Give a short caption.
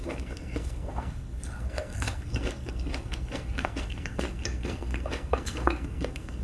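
Close-up eating sounds: metal chopsticks clicking against a bowl and a stainless pan, with wet chewing of saucy braised beef short ribs and glass noodles.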